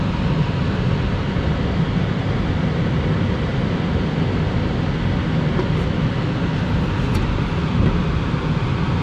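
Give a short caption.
Motorized Baileigh bead roller running steadily at an even speed as its dies roll a joggle step into a 16-gauge aluminum panel.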